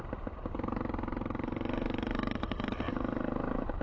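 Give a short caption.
Small off-road engine of a three-wheeled ATV running steadily as it is ridden along a dirt track.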